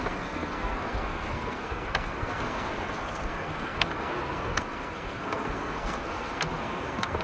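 Strong wind buffeting the microphone in an uneven low rumble, over choppy water lapping against the boat, with a few faint sharp ticks scattered through.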